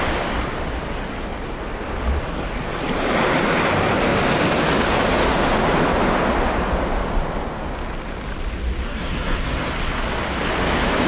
Taitung County, Taiwan - Waves and helicopters
The weather is very hot, Sound of the waves, Waves and helicopters
Zoom H6 XY +NT4